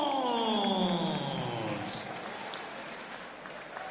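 A ring announcer's long, drawn-out call of the winner's name over the PA, falling in pitch for about two seconds, with crowd applause and cheering underneath that carries on after the voice fades.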